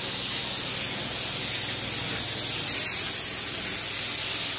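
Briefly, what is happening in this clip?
Carpet-cleaning extraction wand working over carpet: a steady rushing hiss of suction and water spray, with a low steady hum underneath.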